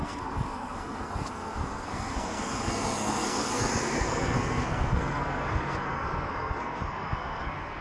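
A car driving past close by, its tyre and engine noise swelling to a peak about three and a half seconds in and then fading, over steady road traffic noise.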